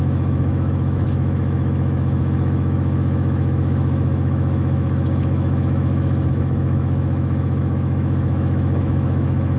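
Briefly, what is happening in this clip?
A fishing boat's engine running steadily at idle, a low, even drone that holds the same pitch and level throughout.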